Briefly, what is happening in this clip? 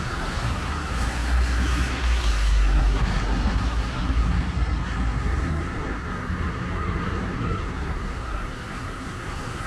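Road traffic on wet city streets: passing vehicles and a steady hiss.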